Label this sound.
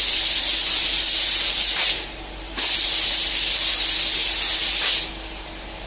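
spray gun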